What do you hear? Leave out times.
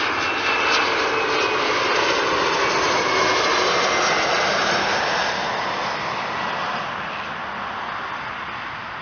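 Embraer regional jet's twin rear-mounted turbofans on landing approach, passing close with gear down.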